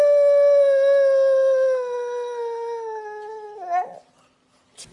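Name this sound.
dog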